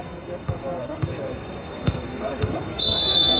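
A volleyball bounced on the hard dirt court a few times, with one loud knock about one and a half seconds in. Then a referee's whistle is blown as one steady blast of just under a second near the end, the signal for the serve. Crowd chatter runs faintly underneath.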